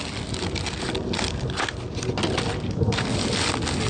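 Clear plastic bag crinkling and rustling as it is handled with a packaged helmet face shield inside, with a couple of sharp crackles about halfway through.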